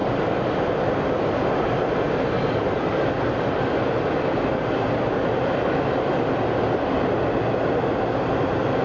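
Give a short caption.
A train passing, its cars rolling steadily over the rails in an unbroken rumble.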